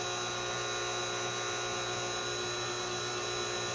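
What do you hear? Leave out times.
KitchenAid Artisan tilt-head stand mixer's motor running steadily with the dough hook turning flour and water on the stir setting.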